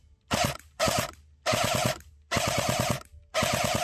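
Barra 400E battery-powered full-auto BB rifle firing about six short bursts in quick succession. Each burst is a rapid string of shots at roughly eight a second, and the bursts grow longer toward the end.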